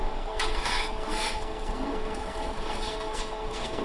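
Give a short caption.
A 1.2 mm cold-rolled steel sheet being handled and rolled through an English wheel: irregular metallic knocks and rattles as the panel flexes.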